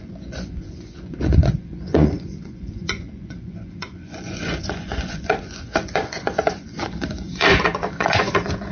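Kitchen knife scraping and prying at a clear hard-plastic display box, with scattered clicks and taps of the plastic being handled. There are two sharp knocks, one about one and a half seconds in and a louder one near the end.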